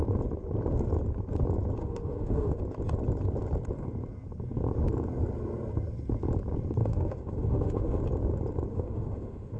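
Wind buffeting an action-camera microphone together with the rumble of mountain bike tyres on a dry dirt trail at speed, with small clicks and rattles from the bike and loose stones.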